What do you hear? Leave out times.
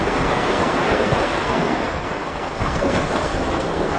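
Sea waves washing against a rocky shore, with wind buffeting the microphone.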